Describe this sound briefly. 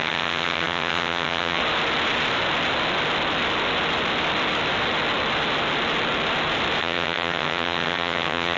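Motor and propeller of a Wilga model aircraft heard through its onboard camera: a loud, distorted rushing noise with a steady hum.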